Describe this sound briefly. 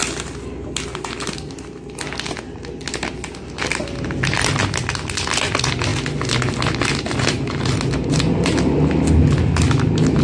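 Thin plastic bag of flour crinkling as it is squeezed and shaken to pour the flour into a bowl.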